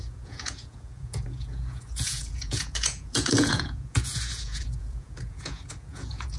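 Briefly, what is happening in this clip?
Washi tape and planner stickers being handled and pressed onto a paper planner page: scattered light taps and clicks with stretches of soft rustling.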